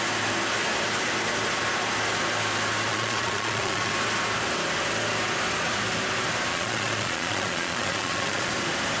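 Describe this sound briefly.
Horizontal bandsaw mill running steadily as its blade cuts through a squared log.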